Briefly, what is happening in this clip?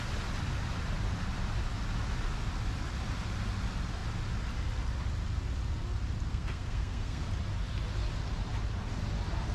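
Steady street traffic noise: a constant low engine hum under an even hiss, with no pauses or sharp sounds.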